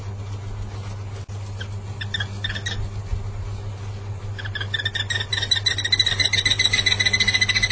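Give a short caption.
Caged takur tenggeret barbet singing.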